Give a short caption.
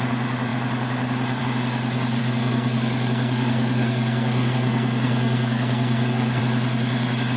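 24-inch atta chakki (flour mill) driven by a 10 hp electric motor, running while grain is fed in and ground. It is a steady, deep hum under an even grinding noise.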